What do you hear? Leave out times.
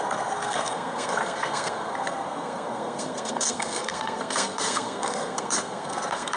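Sheets of coloured craft paper rustling and crackling as hands handle and fold them.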